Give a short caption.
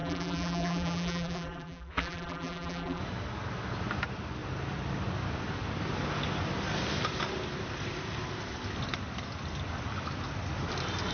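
Street-stall cooking ambience: food sizzling in a frying pan over steady road-traffic noise, with a few short sharp clicks.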